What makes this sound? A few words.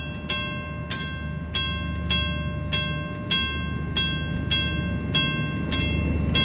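passing train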